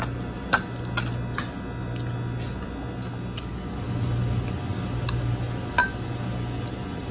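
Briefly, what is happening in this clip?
Metal fork clinking against a bowl.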